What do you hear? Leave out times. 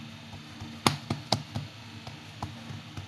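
Hands pressing and patting out an oiled ball of dough on a kitchen counter.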